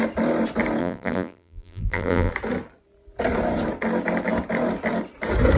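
Stepper motors of a small wheeled robot buzzing with a steady whine in several short runs with brief pauses between, as the robot turns and drives toward a flashlight beam.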